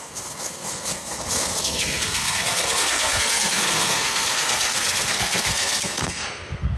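Girandola firework lifting off and climbing, its motors rushing while its gold glitter gives a dense, fast crackle; a single sharp bang about five and a half seconds in.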